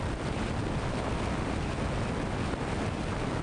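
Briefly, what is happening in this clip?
Loud, steady rush of airflow buffeting the onboard camera microphone of an FPV Wing 155 flying wing in a fast descent.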